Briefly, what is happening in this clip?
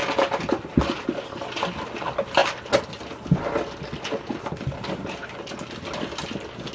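A litter of seven-week-old puppies eating from plastic slow-feeder puzzle bowls: a busy, irregular clatter of many small sharp clicks as mouths and paws work the bowls and the bowls knock and slide on a tile floor.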